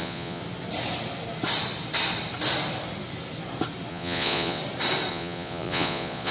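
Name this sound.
hydraulic pump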